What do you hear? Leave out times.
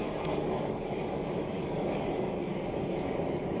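Boeing 757 jet engines at takeoff power as the airliner departs.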